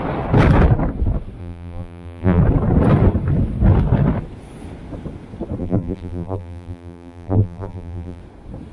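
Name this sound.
wind and surf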